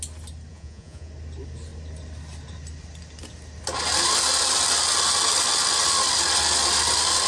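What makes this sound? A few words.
winch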